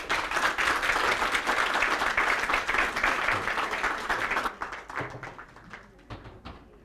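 Audience applauding. Full applause for about five seconds, then thinning to a few scattered claps and dying away.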